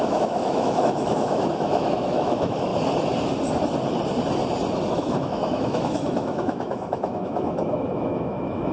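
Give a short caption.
Freight cars of a manifest train rolling steadily past, steel wheels running on the rails.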